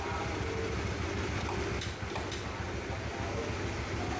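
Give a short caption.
A steady low droning hum, with a few short clicks and faint indistinct voices.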